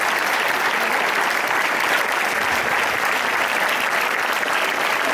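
Large audience clapping steadily in a sustained round of applause, many hands at once.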